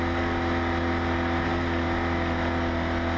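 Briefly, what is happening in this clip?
Citroën 2CV race car's air-cooled flat-twin engine running hard at high revs, heard from inside the stripped cabin.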